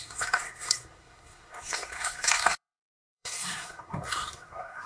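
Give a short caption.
Coconut milk being squeezed by hand through a plastic strainer, pouring and dripping into a wok in irregular splashy bursts.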